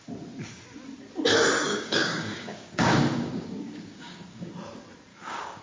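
Thumps of a performer climbing up onto a small wooden stool on a wooden stage, the sharpest about three seconds in, with breathy noises of effort.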